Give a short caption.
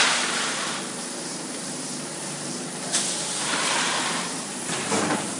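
Stainless steel vertical rice-bagging machine running, filling and sealing 5 kg bags.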